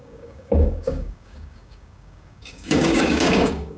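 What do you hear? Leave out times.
Wire rack being slid out of a countertop electric oven.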